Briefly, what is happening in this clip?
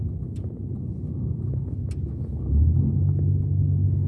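Car engine hum and road rumble heard from inside the cabin as the car drives slowly.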